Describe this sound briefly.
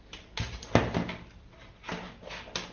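Light knocks and clicks from a soldering iron and wires being handled against a wooden board, coming irregularly, singly and in short clusters.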